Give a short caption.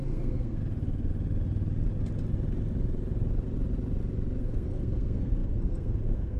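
Moto Morini X-Cape 650 parallel-twin motorcycle running at low riding speed.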